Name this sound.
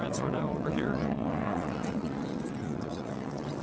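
jet aircraft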